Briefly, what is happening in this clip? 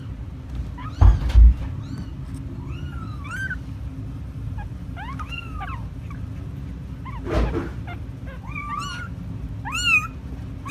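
Very young Bengal kittens meowing again and again while being picked up and handled: short, high-pitched calls that fall in pitch.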